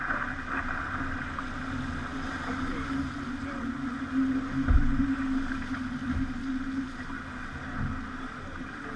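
Pogo 30 sailing yacht under way at sea: a steady rush of water and wind with a constant low hum, and irregular gusts buffeting the microphone, the strongest about five seconds in.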